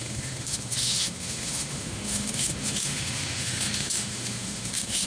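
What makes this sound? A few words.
street traffic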